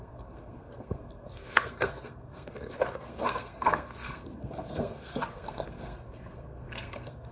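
Hardcover picture book being opened and its pages turned: a scattering of soft, brief paper rustles and taps.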